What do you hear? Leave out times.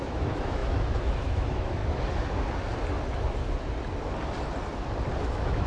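Wind buffeting the microphone over the wash of choppy sea water against a concrete breakwater.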